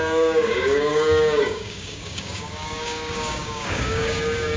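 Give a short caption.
Beef cattle mooing: several drawn-out moos.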